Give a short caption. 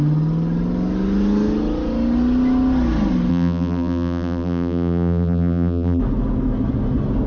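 Straight-piped 6.0 L LS2 V8 of a C6 Corvette, heard from inside the cabin.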